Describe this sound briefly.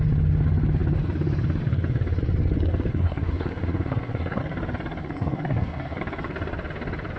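NH90 military helicopter flying low and hovering, its main rotor beating rapidly over the steady engine noise.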